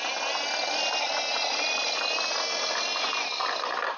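Toy truck's friction-motor gears whirring steadily as it is rolled across carpet, with a few clicks just before the whir stops near the end.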